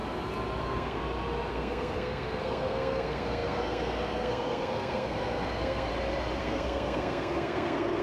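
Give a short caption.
MARTA rapid-transit rail car heard from inside the passenger cabin.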